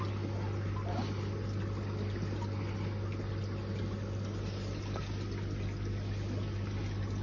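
Saltwater aquarium's circulating water: a soft, even trickle over a steady low hum.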